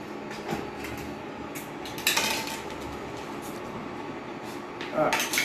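A few light clinks and knocks of small hard objects being handled, the loudest a little over one and a half seconds in, with a brief voice near the end.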